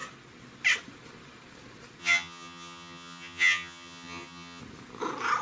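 A cat gives four short, high chirps a second or so apart, then a softer, longer call near the end. It is chirping at an insect up on the ceiling, the way cats do at prey they can't reach.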